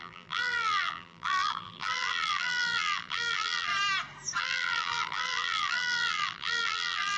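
Recorded ibis calls played through a device speaker: harsh, high calls, each rising then falling in pitch. A few short single calls come first, then from about one and a half seconds in long runs of rapid repeated calls, which stop near the end.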